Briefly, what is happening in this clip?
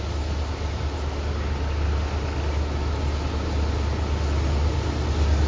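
Several diesel-electric freight locomotives approaching, a low steady engine rumble growing steadily louder as they near.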